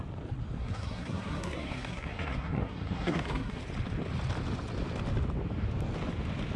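Wind rushing over the microphone as a hardtail mountain bike descends a dirt trail at speed, with the tyres rolling over loose dirt and the bike rattling over bumps; a sharper knock comes right at the start and another about three seconds in.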